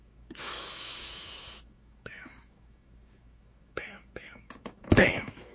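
A man's breathy whispering and exhaling close to the microphone, with a few short clicks around three and a half seconds in and a louder brief sound about four and a half seconds in.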